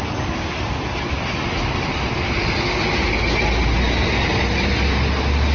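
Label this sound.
fire engine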